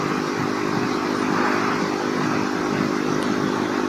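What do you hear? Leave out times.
Aquarium air pump running with a steady low hum, over a soft hiss of air bubbling up through the tank water.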